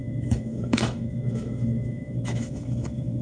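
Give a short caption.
Panini Donruss basketball trading cards handled and flipped by hand.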